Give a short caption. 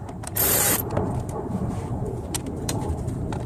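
Ratchet wrench clicking in several short rasping bursts, with single sharp clicks between them.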